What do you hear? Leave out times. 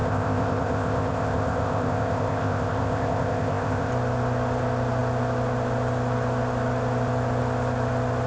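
Steady low electrical hum with a faint hiss, mains hum picked up in the recording.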